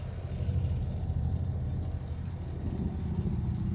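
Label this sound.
engine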